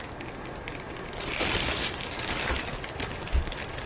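Clear plastic bag wrapped around a desk lamp crinkling as it is handled, loudest for about a second around the middle.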